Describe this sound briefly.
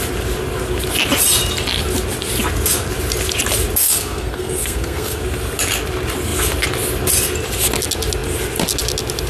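Shih Tzu puppies scuffling about a wire playpen: scattered sharp clicks, scuffs and knocks from paws, puppy pads and the kibble bowl.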